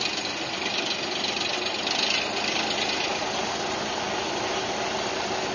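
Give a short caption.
Sonalika 745 tractor engine running and driving a multi-crop thresher, whose drum and blower come up to speed.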